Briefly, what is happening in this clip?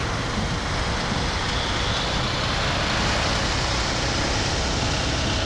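Steady rush of wind and road noise from riding along a busy road, heaviest in the low end, with the faint engines of other vehicles passing now and then.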